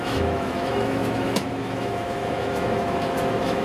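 Armoured personnel carrier's engine running steadily, heard from inside the driver's compartment, with a steady whine over the low engine note.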